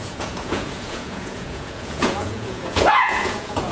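Taekwondo sparring: a sharp smack about two seconds in, then a short, high yelp-like shout with a rising and falling pitch about three seconds in, the loudest sound here.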